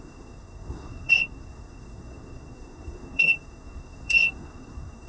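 GVDA GD166B clamp meter's built-in buzzer giving a short, high beep four times at uneven intervals. Each beep confirms a press of its function button as the meter steps through its measurement modes.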